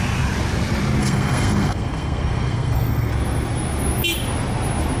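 Steady street traffic rumble, with a passing vehicle's engine hum in the first two seconds. About four seconds in, a single sharp metallic clink.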